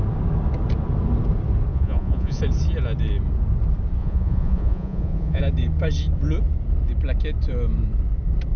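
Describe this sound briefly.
Venturi 260 LM's mid-mounted turbocharged PRV V6 running at cruising speed, heard from inside the cabin as a steady drone.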